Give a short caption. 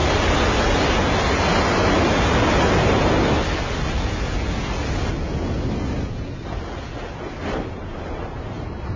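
Loud, steady rushing roar of rough sea water and spray, mixed with wind noise.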